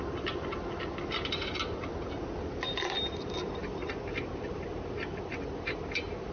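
Steel guide pins pulled from a clutch cover's bolt holes and clinking against each other in the hand: scattered light metal clicks, with one bright ringing clink about two and a half seconds in. A steady low hum runs underneath.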